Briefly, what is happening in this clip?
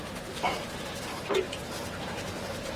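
A brush applying finish to a solid-wood piece.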